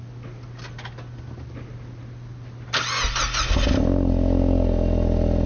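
2016 Ford Mustang EcoBoost's 2.3-litre turbocharged four-cylinder being started: the starter cranks for about a second, two and a half seconds in, and the engine catches and settles into a steady idle, heard at the exhaust.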